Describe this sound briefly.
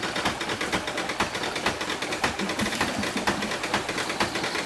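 A bamboo water wheel turning in a stream, with water splashing and the wheel clattering in a dense, steady crackle.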